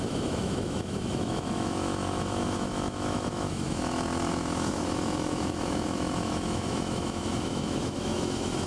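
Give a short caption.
Motorcycle engine running at road speed, its pitch slowly rising and falling with the throttle, over a steady rush of wind noise.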